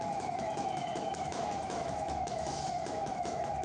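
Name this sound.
siren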